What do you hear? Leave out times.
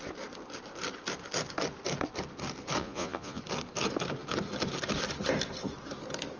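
Knife sawing through the crust of a freshly baked loaf on a wooden cutting board.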